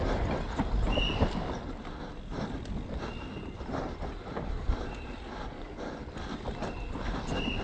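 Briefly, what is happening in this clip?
Cube Two15 downhill mountain bike at speed on a dry dirt track, the frame, chain and tyres rattling and clattering continually over bumps and roots.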